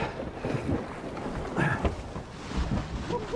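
Swordfish thrashing at the surface beside a small boat, splashing water in irregular surges, with wind on the microphone.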